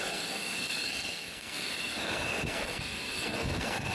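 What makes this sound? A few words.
simmering pan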